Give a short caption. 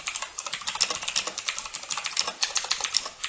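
Steady touch typing on a Razer BlackWidow V3 mechanical keyboard with clicky Razer Green switches: a fast, dense run of key clicks with a few short pauses.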